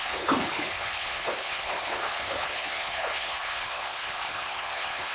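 Snake gourd and potato pieces frying in oil in a steel kadai, a steady hiss of sizzling, with a faint tap about half a second in.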